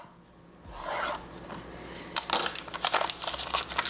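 Packaging of a box of new skateboard bearings crinkling and crackling as it is handled and opened by hand. It is fairly quiet for the first second or so, and the crackling grows busier from about two seconds in.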